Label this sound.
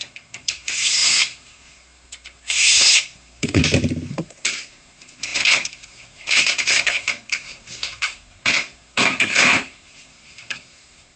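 cordless drill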